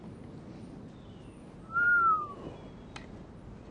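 A single short whistle about two seconds in, rising slightly and then falling in pitch, over faint woodland background, with one faint click a second later.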